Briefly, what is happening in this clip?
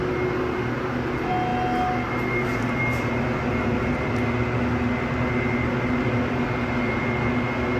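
Elevator car travelling down, with a steady hum and a thin high whine from its drive and ventilation.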